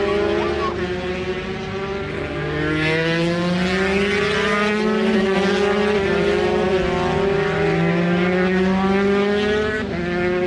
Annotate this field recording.
british superbikes ... 125 qualifying ... one point stereo mic to minidisk ... time approx ...